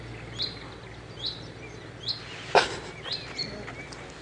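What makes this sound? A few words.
bird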